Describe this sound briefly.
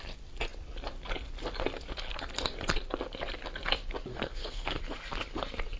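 Close-miked chewing of chicken meat and skin, mixed with the wet tearing and crackle of a whole spice-coated chicken being pulled apart by gloved hands: a steady run of sharp, uneven clicks.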